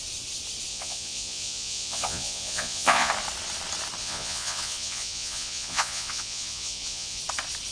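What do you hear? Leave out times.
Steady high-pitched hiss of forest insects.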